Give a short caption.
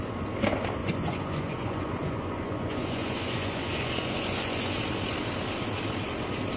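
Masala frying in oil in a kadai, stirred with a wooden spatula.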